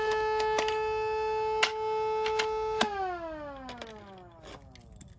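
Small 24-volt motor-driven siren sounding one steady, loud tone. Just over two and a half seconds in its power is cut and the pitch falls smoothly as the rotor winds down, fading out. Several sharp clicks come from the pull station's key and reset.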